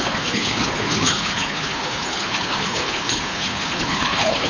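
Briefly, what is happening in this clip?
Heavy fall of small ice pellets pattering on the ground and the metal door: a steady hiss dotted with many small sharp ticks.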